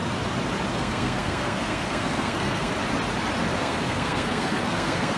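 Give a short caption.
Heavy rain and rushing floodwater making a loud, steady hiss.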